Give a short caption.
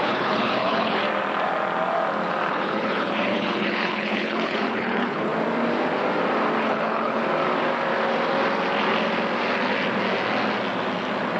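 Pure stock race car engines running as a pack circles a dirt oval, their pitches rising and falling as the cars accelerate and lift through the turns.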